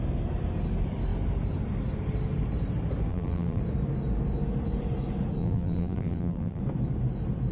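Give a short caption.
Air-cooled flat-four engine of a 1977 Volkswagen campervan running under way, heard from inside the cabin as a steady low drone with road noise, its pitch rising and falling a little with speed.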